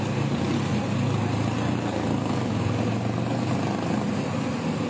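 A motor vehicle engine running steadily close by, a continuous low hum with general street noise over it.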